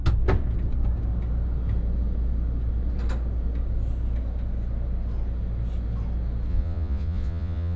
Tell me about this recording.
Metro ride from Hauptbahnhof to Schottenring. recorded with Soundman OKM + Sony D100, sound posted by Katarzyna Trzeciak